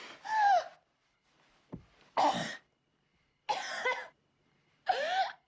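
A person's voice letting out a run of short, harsh gasps and coughs, about one a second, each with a bending pitch: a jolt of breath after an adrenaline shot to the heart revives someone from an overdose. A brief knock comes about one and a half seconds in.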